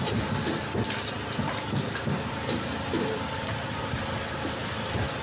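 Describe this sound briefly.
Irregular clinks and knocks of small metal parts and tools being handled at a Fuso 6D16 diesel cylinder head, over a steady background noise.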